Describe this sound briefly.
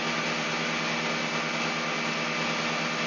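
Small engine-driven power equipment running at a steady speed throughout.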